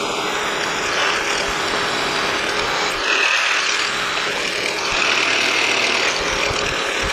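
Milling machine spindle running steadily while a quarter-inch twist drill cuts a pilot hole into a hot-rolled steel block, with a faint high whine from the cut coming and going partway through.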